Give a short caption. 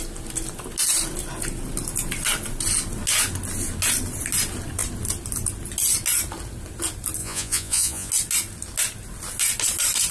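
Small metal spoons clinking and scraping against ceramic plates while scooping up chatpate, in frequent, irregular sharp clicks.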